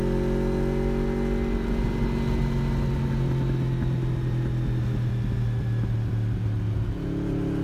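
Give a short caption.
1993 Honda VFR750 (RC36) V4 engine heard onboard through its modified original muffler, pulling along a winding road. The note climbs and falls with the throttle, broken by a few sudden steps in pitch where gears change.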